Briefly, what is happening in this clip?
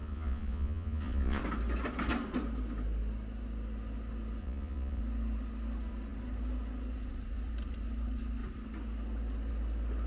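Hyundai R170W wheeled excavator's diesel engine running steadily under hydraulic load, with a deep rumble and a constant engine note.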